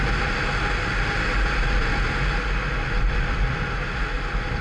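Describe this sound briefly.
Peugeot Vivacity 50cc scooter engine under way, with wind noise on the microphone.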